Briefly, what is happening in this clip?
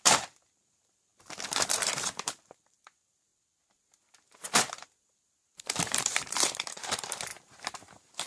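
Clear plastic bags crinkling in repeated bursts as packs are handled and lifted out of a cardboard box, with a few short sharp knocks as they are set down.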